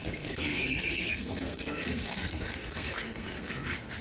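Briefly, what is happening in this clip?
Rabbits chewing and tearing carrot tops and leafy greens close up: a steady run of quick, crisp crunches and leaf rustles.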